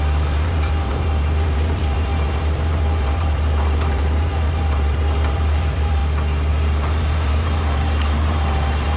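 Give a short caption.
Bobcat MT55 mini track loader's diesel engine running steadily as the machine digs and drives on its rubber tracks.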